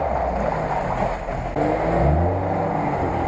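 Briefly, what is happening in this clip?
Lada Niva 4x4 engines revving up and down over and over as the cars churn through deep mud, with mud and water splashing.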